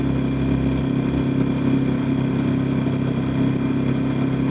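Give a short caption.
Boat engine running steadily at low speed, a constant even hum with no change in pitch.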